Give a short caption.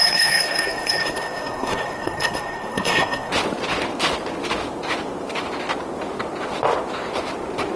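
Footsteps in snow and scattered light knocks as disc golf discs are putted and picked up.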